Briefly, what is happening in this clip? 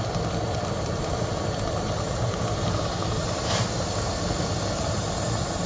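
Household vacuum cleaner running with a steady hiss. It is drawing a vacuum on the engine so the oil stays in the sump while the oil level sensor port is open.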